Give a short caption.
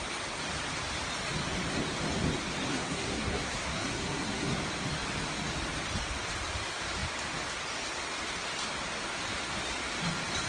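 Heavy rain falling steadily in a thunderstorm, a dense even hiss.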